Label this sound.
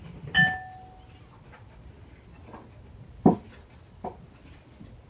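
knock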